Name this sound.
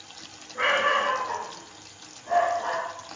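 dog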